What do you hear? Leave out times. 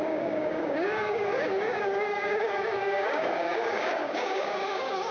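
Mercury 50 hp outboard engine of a plywood hydroplane racing boat running at high revs over whitewater, its pitch briefly dipping and climbing again a few times, with the rush of the rapids underneath.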